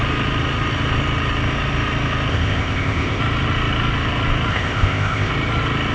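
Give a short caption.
Suzuki King Quad 750 ATV's single-cylinder four-stroke engine running at a steady, unchanging speed, with a few short knocks.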